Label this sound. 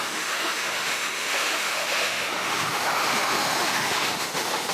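skis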